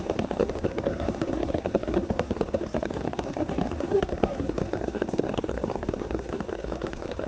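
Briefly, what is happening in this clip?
Rain falling on the rice-field hut's roof: a steady, dense ticking of drops.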